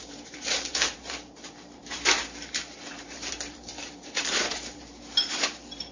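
Packing wrap rustling and crinkling in irregular bursts as a small piece of china is unwrapped by hand, with a faint light clink or two about four and a half and five and a half seconds in.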